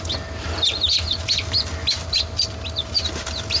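Newly hatched chicken chicks peeping: a quick run of short, high cheeps, several a second.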